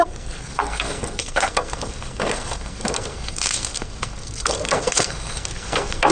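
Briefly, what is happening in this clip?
Dry twigs snapping and clattering as they are piled into a rusty metal bucket stove as kindling: a rapid, irregular string of sharp cracks and clicks.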